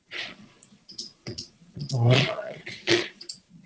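A handful of sharp clicks and handling sounds, with a brief low murmur of a voice about two seconds in.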